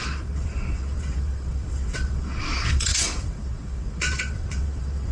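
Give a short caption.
Small clicks, ticks and scrapes of hand assembly: a screwdriver driving an M4 titanium screw through a plastic suspension mount into an RC truck's chassis plate, with the plastic parts being handled.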